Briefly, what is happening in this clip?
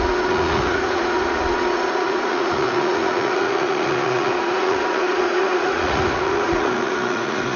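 High-speed blender starting up and running at full speed, blending cashews with water and seasonings into a smooth cheese sauce.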